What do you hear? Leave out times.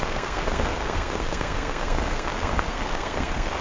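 Heavy rain falling steadily on fields, vegetation and a muddy lane: a dense, even hiss of rain that holds at one level throughout.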